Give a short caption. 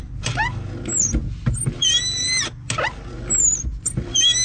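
Worn pivot bushings in a 1997 Ford F-Super Duty's brake/clutch pedal assembly squealing as the clutch pedal is pushed and released by foot.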